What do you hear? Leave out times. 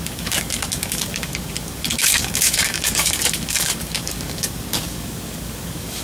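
Trading-card booster pack's shiny wrapper being torn open and crinkled by hand.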